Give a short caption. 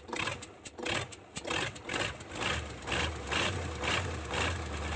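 YaMZ-238 V8 diesel engine being started on fuel fed from a jerrycan after hand-priming.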